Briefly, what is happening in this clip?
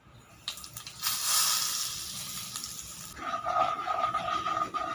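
Spice powders sizzling loudly in hot oil in a non-stick pan.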